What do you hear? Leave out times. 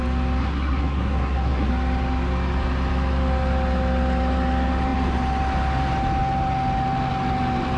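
Ford 9700 tractor's six-cylinder turbo diesel running steadily under load as it pulls a reversible plough.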